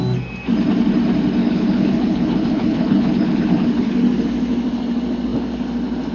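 Custom-built 3D printer running a print: a steady mechanical hum of its stepper motors and cooling fans, setting in under a second in after a few brief tones.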